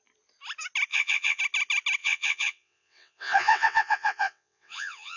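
Common myna calling: a rapid run of chattering notes at about eight a second for two seconds, then a short warbled call and a wavering, siren-like whistle near the end.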